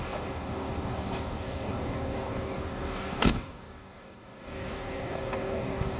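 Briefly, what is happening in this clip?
2008 Hummer H2's V8 idling with a steady hum.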